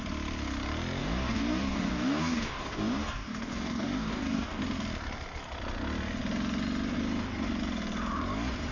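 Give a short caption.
Beta RR 250 Racing two-stroke enduro engine, fitted with an S3 high-compression head, revving up and down continuously as the throttle is worked on an uphill trail, its pitch rising and falling over and over.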